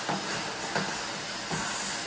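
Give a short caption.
Dyson DC21 canister vacuum running steadily with its floor head: a rushing-air hiss with a steady whine.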